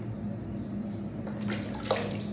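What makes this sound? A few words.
water splashing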